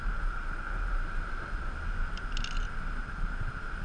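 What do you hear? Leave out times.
Wind buffeting the microphone of a body-worn camera during a rope descent.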